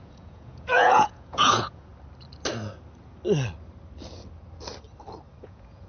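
A man retching and coughing over a bowl: two loud heaves about a second in, a third shorter one, then a heave with a falling groan, followed by several fainter coughs.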